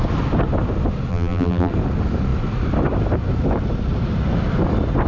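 Wind rushing and buffeting over the microphone of a Bajaj Pulsar NS200 motorcycle riding at road speed, with the bike's engine and road noise as a low rumble underneath.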